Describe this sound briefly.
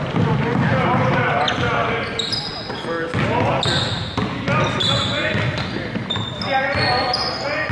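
Basketball being dribbled on a hardwood gym floor, with sneakers squeaking and players' voices calling out, all echoing in the large hall.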